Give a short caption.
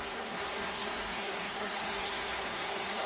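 Several small DJI drones hovering together, their propellers making a steady buzzing hum with several steady pitches layered in it.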